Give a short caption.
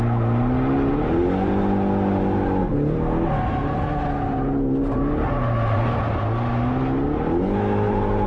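A drift car's engine revving hard.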